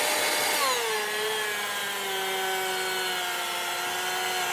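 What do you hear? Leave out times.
DeWalt portable thickness planer running, its motor whine dropping in pitch while a rough-sawn post feeds through the cutterhead and rising again when the planer runs empty.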